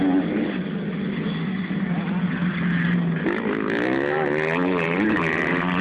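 Motocross dirt bikes' engines revving as the bikes ride past, the pitch rising and falling again and again as the riders work the throttle.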